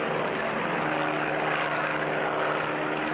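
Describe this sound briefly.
Propeller airplane engine running steadily as the plane flies overhead, a continuous drone with a low steady hum under it.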